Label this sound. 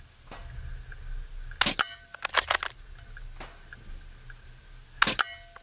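rifle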